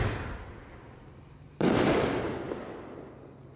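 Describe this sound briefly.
A 3-inch, 9-shot fireworks cake (Pitbull PTF2512 Attacking Jellyfish) firing its aerial shots.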